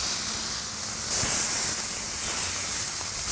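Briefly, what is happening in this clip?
Smashed ground-chuck burger patties sizzling on a hot flat-top griddle: a steady hiss of frying fat, with a metal spatula scraping the meat across the steel.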